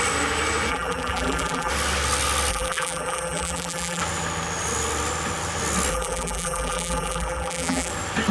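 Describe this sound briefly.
Old Komatsu hydraulic excavator's diesel engine running steadily while it digs.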